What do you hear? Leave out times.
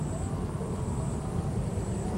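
Field ambience.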